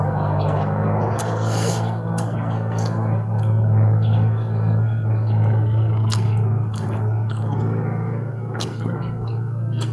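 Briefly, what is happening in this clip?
Close-up eating sounds: chewing and wet mouth clicks from someone eating rice by hand.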